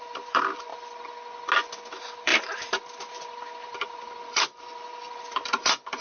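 Wooden hive-cover parts and a plastic glue bottle being handled and set down on a plywood cover: scattered sharp knocks and clicks, several in quick succession near the end, over a faint steady hum.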